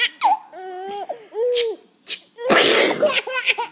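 Baby laughing in high, squealing bursts, broken by a short hissing burst about three seconds in.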